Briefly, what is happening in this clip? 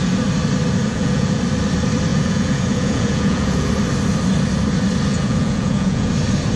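Urad dal vadas deep-frying in a large iron kadai of oil: a steady sizzle over a steady low rumble.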